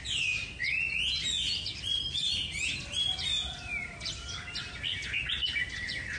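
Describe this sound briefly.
Many small birds chirping and twittering at once in a morning chorus, a dense stream of short, high chirps.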